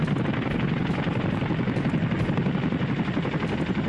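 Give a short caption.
Several CH-47 Chinook tandem-rotor helicopters flying low past, their rotors making a loud, fast, steady chopping beat.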